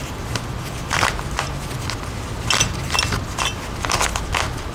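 Plastic windmill cube being turned by hand: its layers give off irregular short clicks and clacks as they rotate and snap into place.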